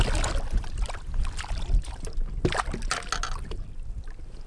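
A hooked bass thrashing and splashing at the surface beside the boat, in a string of irregular sharp splashes over a low steady rumble.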